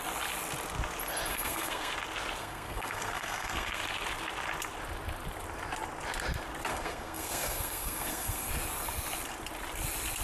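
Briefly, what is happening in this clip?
Mountain bike (Kona Lava Dome) ridden along a dirt trail: steady tyre noise with frequent clicks and knocks from the chain and frame over bumps. Wind rumbles on the microphone throughout.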